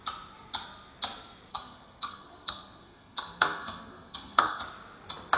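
Beatboxing into a microphone: a steady house beat of sharp hi-hat-like clicks, about two a second, with heavier kick and snare strokes joining on the beat from about three and a half seconds in.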